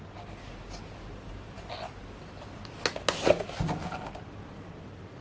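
A steel-bladed knife being drawn from its leather sheath: a quick cluster of sharp clicks and leather scraping about two and a half seconds in, then brief rustling of the leather.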